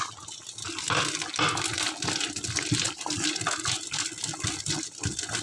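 Green beans sizzling in hot olive oil in a frying pan: a steady crackle with scattered pops, two of them louder about half a second in.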